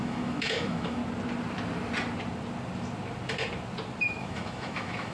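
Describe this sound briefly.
Light, irregularly spaced clicks and ticks from an HO-scale model railroad in operation.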